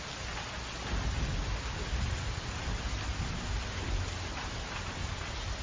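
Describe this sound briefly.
A Marie's C7401 4B graphite pencil rasping over drawing paper as a mouth is sketched.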